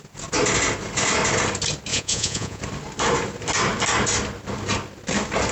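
Caged budgerigars making soft, scratchy sounds in a few short bursts.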